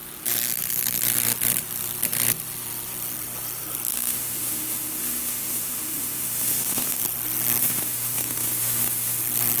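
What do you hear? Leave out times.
A high-voltage Lichtenberg wood-burning rig: a steady electrical hum with a sizzling crackle as current burns through the wood.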